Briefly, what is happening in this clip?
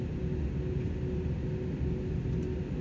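Steady cabin noise inside an Airbus A320 on the ground: a low rumble with one steady hum.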